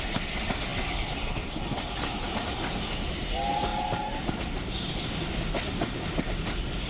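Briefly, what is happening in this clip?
Steam-hauled passenger train heard from a carriage window, with the wheels clattering over the rail joints and the two Pacific steam locomotives, 60007 Sir Nigel Gresley (an LNER A4) and 70000 Britannia, working ahead under a heavy rumble.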